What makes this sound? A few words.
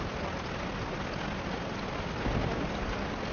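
rain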